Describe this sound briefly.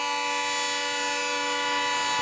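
Indian Railways freight locomotive's horn sounded almost without pause as it approaches on the next track, growing louder, with two short breaks.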